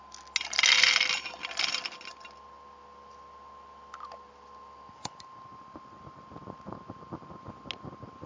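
Small fan-assisted camping stove: its electric fan whines steadily at one pitch, stepping up a little near the end. About half a second in, fuel poured into the stove from a small bottle makes a loud rushing burst, and from about halfway on the burning fuel crackles irregularly.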